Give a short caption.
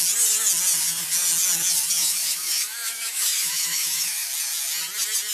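Handheld rotary tool with a small sanding drum spinning at high speed against a wooden knife handle: a steady high whine whose pitch wavers as the drum bites into the wood.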